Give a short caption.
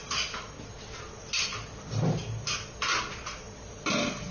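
Metal kitchen utensils and pans being handled on a gas stove: a string of about eight knocks and clinks.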